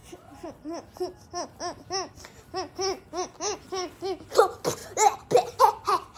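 A young boy laughing in a quick, even run of repeated 'ha' sounds, about three a second, turning louder and more broken near the end.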